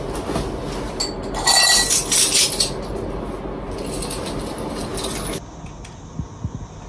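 Small metal objects jingling and clinking, with a loud jangle about one and a half seconds in and a few more clinks over the next second. Rustling of a padded coat being pulled on sits under it.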